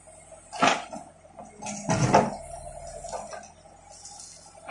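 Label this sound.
backhoe loader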